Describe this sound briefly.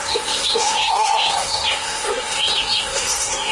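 Wild birds chirping and calling in a morning chorus. Short, high, sliding notes come in quick succession.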